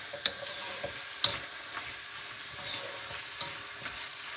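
Vegetables stir-frying in a hot pan: a steady sizzle, with the stirring utensil scraping and knocking against the pan a few times.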